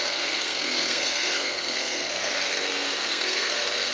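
Cordless drill running steadily under load, its bit grinding against the steel of a hood latch to enlarge (waller out) the latch's mounting holes; the motor's pitch wavers slightly as pressure on the bit changes.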